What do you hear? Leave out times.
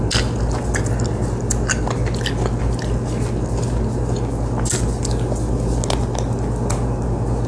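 Close-up eating of a chocolate-coated ice cream bar: biting and chewing, with sharp cracks of the chocolate shell at scattered moments.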